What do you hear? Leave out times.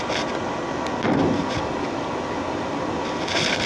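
Handling knocks and scrapes against a plastic exhaust flue pipe.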